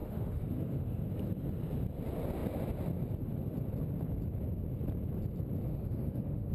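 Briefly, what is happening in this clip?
Wind buffeting the microphone of a bicycle-mounted camera while riding: a loud, steady low rumble that swells a few times.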